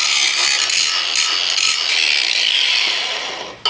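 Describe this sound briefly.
A hand wire brush scrubbed over fresh MIG welds on steel in short, irregular strokes.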